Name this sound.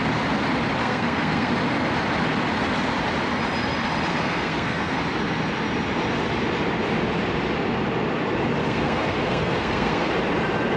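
train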